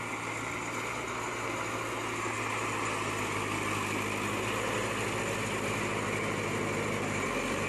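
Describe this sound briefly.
Diesel engines of a dump truck stuck in mud and a small crawler bulldozer beside it, running steadily.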